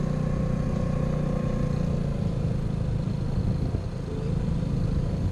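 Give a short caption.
Vespa Sprint scooter engine idling.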